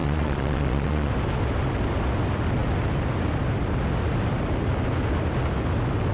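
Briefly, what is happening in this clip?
Steady wind noise on an outside-mounted camera, mixed with the low drone of a light aircraft's engine and propeller in flight.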